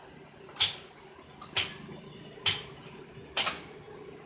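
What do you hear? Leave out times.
Metal hand tools and small nuts clicking and tapping against the aluminium housing of an LPG kit reducer (vaporizer) as it is worked on with a spanner.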